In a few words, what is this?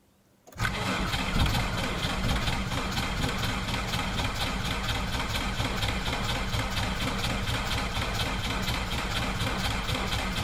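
car starter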